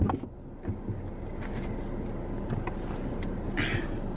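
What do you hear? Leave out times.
Steady low rumble inside a car cabin.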